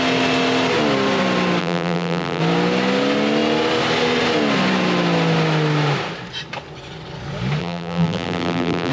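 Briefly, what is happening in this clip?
Lifted Jeep Cherokee's engine revving up and down repeatedly as it claws through deep mud ruts.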